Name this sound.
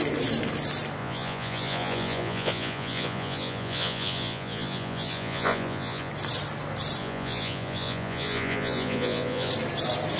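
bird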